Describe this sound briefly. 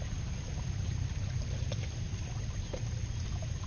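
Water trickling and running in a small field irrigation ditch, a steady outdoor bed with a low rumble and a steady high insect hum.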